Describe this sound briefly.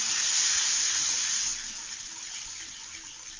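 Yogurt and spice paste sizzling hard as it hits hot oil in a steel kadai with the flame off.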